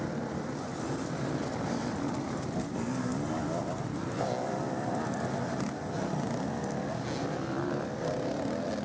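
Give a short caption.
Enduro dirt bike engines revving hard, the pitch rising and falling as the riders work the throttle on a dirt hill section.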